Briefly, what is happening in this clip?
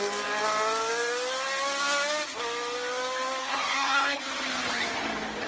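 Cosworth DFV 3.0-litre V8 of a historic Formula 1 car accelerating hard, its pitch rising steadily.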